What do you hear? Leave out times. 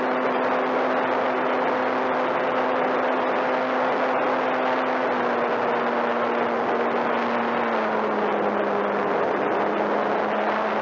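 A model airplane's motor and propeller heard up close from the onboard camera: a steady whine over the rush of wind on the microphone.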